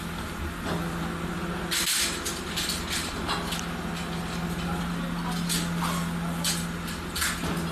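Japanese rear-loading garbage truck running with a steady hum while metal cage carts and trash bags clank against its rear hopper; one sharp clank about one and a half seconds in is the loudest, with a few lighter knocks later.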